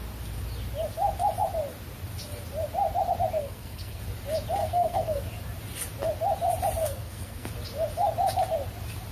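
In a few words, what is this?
bird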